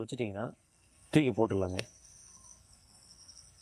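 Steady high-pitched insect trilling: several thin tones held together without a break. A man speaks Tamil over it in the first two seconds.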